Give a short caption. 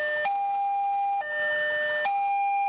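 Railway level-crossing warning alarm sounding with the barrier lowered.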